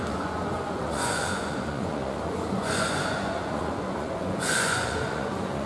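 A woman's sharp breaths out, three in all, about one every two seconds in time with swinging a light dumbbell forwards and back, over a steady low hum.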